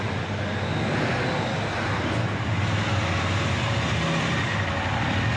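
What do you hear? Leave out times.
Motorcycle running under way, its engine hum steady beneath rushing wind noise.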